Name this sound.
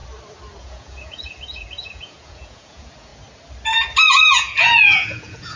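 rooster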